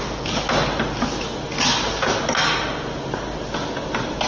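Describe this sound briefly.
Wrench clinking and knocking against the steel pedal assembly of a Massey Ferguson combine as it is worked loose, in irregular metal knocks, a few of them loud.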